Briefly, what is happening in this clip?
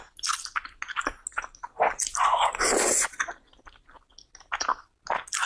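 Close-miked eating of soft steamed dumplings coated in chili oil: biting and chewing.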